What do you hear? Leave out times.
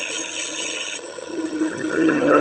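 Scuba regulator breathing underwater.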